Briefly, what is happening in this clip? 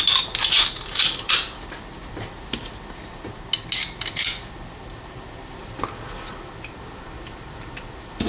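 Small metal clicks and clinks from the steel bits and extension shaft of a Lenox 8-in-1 ratcheting screwdriver being handled and fitted back together.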